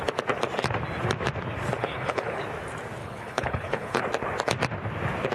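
Fireworks display: aerial shells bursting in quick succession, many sharp bangs and crackles a second over a continuous low rumble.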